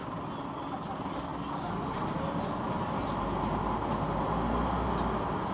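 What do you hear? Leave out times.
Scania OmniCity city bus heard from inside the passenger cabin while under way: engine and road noise with a steady hum.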